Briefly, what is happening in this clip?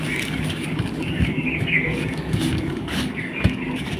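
Small birds chirping repeatedly, with soft pats and clicks of raw potato slices being tossed and turned over by hand on a banana leaf.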